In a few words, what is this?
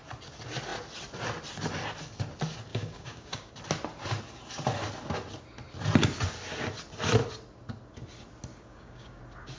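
cordless drill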